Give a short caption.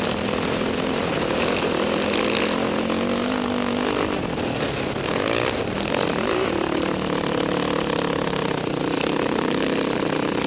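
Dirt bike engine running under way, its pitch rising and falling again and again as the throttle opens and closes and the gears change, over a steady rush of wind noise.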